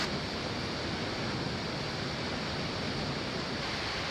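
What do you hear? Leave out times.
Steady rush of running water, as from a creek or waterfall, with no distinct splashes; its level and tone shift abruptly several times.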